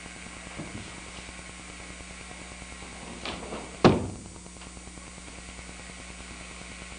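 One loud, sharp thump about three and a half seconds in, from a Sunmudo martial arts performer's movement on a wooden floor, with a fainter knock about half a second in, over a steady electrical hum.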